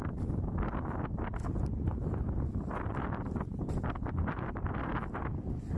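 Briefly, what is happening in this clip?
Strong gusty wind buffeting the microphone, a loud, uneven low rumble with irregular thumps.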